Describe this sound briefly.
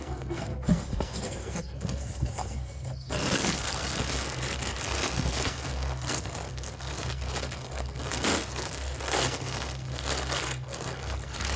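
A cardboard box being opened: its tape strip is pulled off and the flaps handled, giving sharp snaps and knocks.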